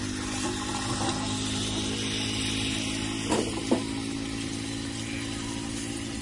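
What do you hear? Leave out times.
Water poured from a metal tin into a centrifugal irrigation pump's pipe to prime the pump, with a handful of sharp metallic knocks as the tin meets the pipe.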